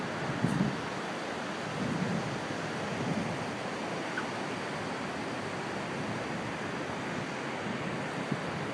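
Gulf surf washing steadily onto a sandy beach, with wind buffeting the microphone in a few low gusts during the first few seconds.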